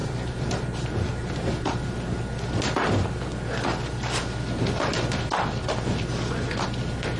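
A pair of nunchaku being twirled, with irregular sharp clacks and knocks as the sticks and chains strike. The loudest knock is about two and a half seconds in and two more come between four and a half and five and a half seconds in. A steady low hum runs underneath.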